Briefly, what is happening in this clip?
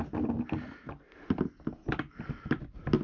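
Plastic sawmill blade guard being handled and fitted against the mill's steel frame: an irregular run of knocks, clicks and scrapes.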